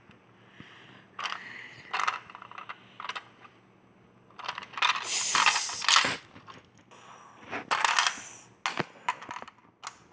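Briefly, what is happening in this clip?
Irregular clicks, taps and rustling from objects being handled close to the microphone.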